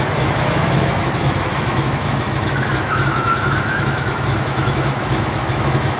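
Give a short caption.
A Honda S2000 driving an autocross course through cones at a distance, its engine note rising and falling as it accelerates and slows.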